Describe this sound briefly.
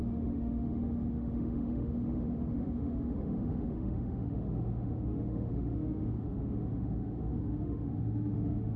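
Suzuki Alto Van (HA36V) small three-cylinder engine droning steadily while cruising at expressway speed, heard from inside the cabin over a loud rumble of tyre and road noise. The engine pitch shifts slightly a few times.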